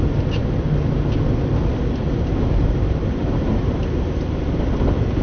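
Steady engine and tyre noise of a car driving on an asphalt road at about 50 km/h, heard from inside the cabin.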